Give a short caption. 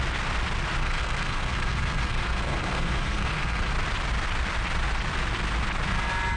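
Steady hiss and low rumble from the poor built-in microphone of a pair of camcorder sunglasses.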